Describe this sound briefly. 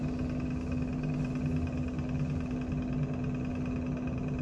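Steady low mechanical hum from running lab equipment, holding one strong even tone with a lower rumble beneath it and never changing.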